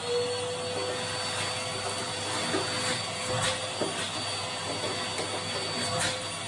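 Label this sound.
vacuum cleaner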